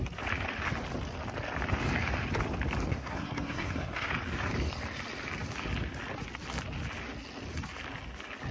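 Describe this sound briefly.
Wind buffeting the microphone and mountain-bike tyres rolling fast over a dirt trail, with knocks and rattles from the bike over bumps.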